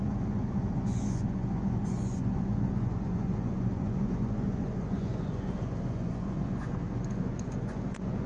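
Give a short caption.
Short, sharp hisses from an aerosol spray can of primer fired in quick dabs, a few early and a rapid run of about a dozen later, over a steady machine drone with a low hum.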